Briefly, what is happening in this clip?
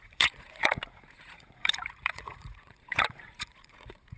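Underwater sound through a diver's camera: a string of sharp, irregular knocks and clicks with bubbling and water hiss between them, as a speared fish is handled against the rocks.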